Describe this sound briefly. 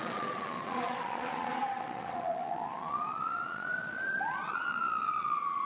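Fire truck sirens wailing as the trucks pass: each cycle rises quickly.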